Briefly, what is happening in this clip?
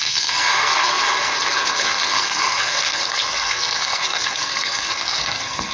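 Ground onion, garlic, ginger, tomato and green chilli paste sizzling in hot ghee in a pot.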